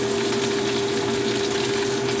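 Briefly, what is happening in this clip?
Tofu frying in oil in a wok, a steady sizzle with fine crackling, over a steady low hum.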